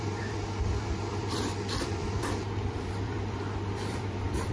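Slurping and chewing while eating hot-pot meat and broth from a bowl: a few short, sharp slurps in the middle and again near the end, over a steady low hum.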